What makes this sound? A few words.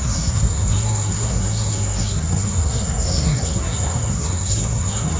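insect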